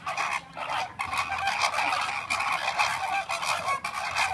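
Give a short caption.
A flock of flamingos honking together: many overlapping calls in a continuous, crowded chorus.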